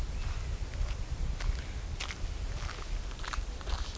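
Footsteps on a sandy, stony dirt track, a short step sound about every half second, over a steady low rumble on the microphone.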